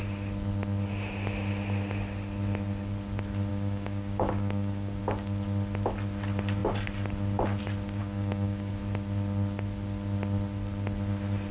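Steady low electrical hum. In the middle, several sharp knocks come a little under a second apart.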